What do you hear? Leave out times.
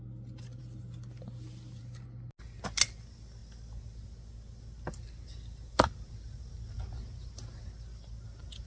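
Sharp metallic clacks from out-the-front automatic knives being tested.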